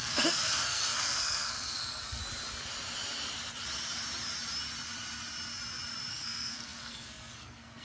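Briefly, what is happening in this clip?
UDI quadcopter's small electric motors and propellers whining, the pitch rising and falling as the throttle changes.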